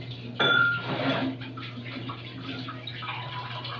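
Tableware clinking: one sharp, ringing clink about half a second in, followed by lighter scattered clatter.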